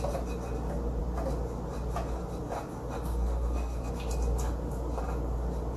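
Fingers scrubbing baking soda paste over the bottom of a non-stick pan: a steady rubbing sound.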